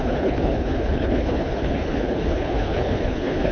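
Steady low rumble of wind buffeting the microphone, mixed with surf washing over the rocky shore.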